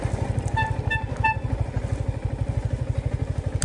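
Yamaha motorcycle engine running at low speed with an even, rapid pulse, with three short horn beeps about a second in. The engine cuts off right at the end as the bike stops.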